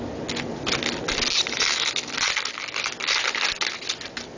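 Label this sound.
foil wrapper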